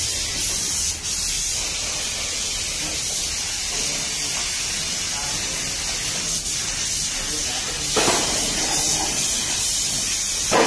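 Compressed-air paint spray gun hissing steadily as paint is sprayed onto motorcycle parts, with louder spells about seven and a half seconds in and near the end.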